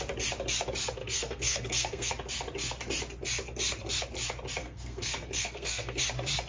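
Finger-pump mist bottle of makeup setting spray being pumped at the face in quick repeated sprays: a steady run of short hisses, about four a second.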